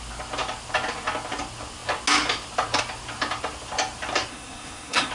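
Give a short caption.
Hand assembly of a racket stringing machine's table and stand: irregular clicks and taps of parts and fasteners being worked.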